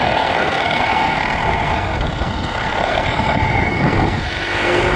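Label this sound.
dirt bike engine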